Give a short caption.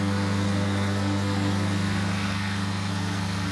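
Belt grinder running with a steady motor hum, while the edge bevel of a steel shashka blade is ground on the belt.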